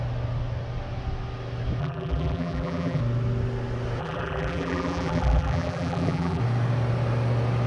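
John Deere tractor's diesel engine running steadily at a raised idle, a little louder from about five and a half seconds in. It is held above normal RPM to keep the voltage up, because the tractor has a low-voltage problem.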